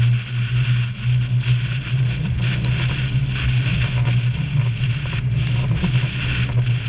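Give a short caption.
Hurricane-force wind buffeting the microphone: a loud, continuous rumble with a rushing hiss and crackling gusts.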